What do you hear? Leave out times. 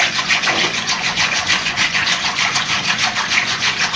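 Wire whisk spun back and forth between the palms, churning malai (milk cream) with lukewarm water in a steel bowl: a fast, even swishing and sloshing as butter starts to separate out at the sides.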